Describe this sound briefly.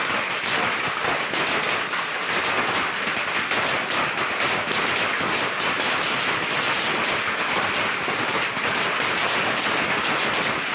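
Heavy hailstorm: a dense, steady clatter of hailstones pelting down.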